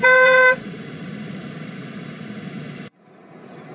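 Car horn honking twice: a very short toot, then a longer toot of about half a second. Faint steady background noise follows and cuts off abruptly about three seconds in.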